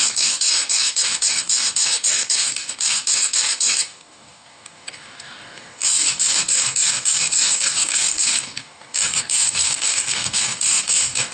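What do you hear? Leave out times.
Small hand file rasping on the plastic interior of a Trix Express express coach in quick strokes, smoothing a snapped-off edge straight. It comes in several bouts with short pauses between them.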